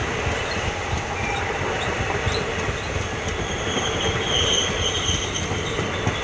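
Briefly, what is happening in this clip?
Indian Railways WAP7 electric locomotive and its passenger coaches running past close by at speed: a steady rush with rapid wheel clatter over the rail joints.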